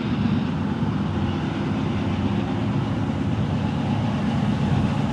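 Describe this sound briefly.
Norfolk Southern diesel locomotive hauling a slow oil train, its engine rumble steadily growing louder as it approaches.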